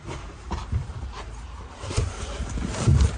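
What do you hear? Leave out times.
Handling knocks and thumps as a portable tyre compressor is pushed into a car's storage compartment and the cover is pressed shut over it.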